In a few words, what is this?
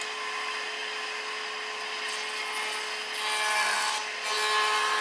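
jointer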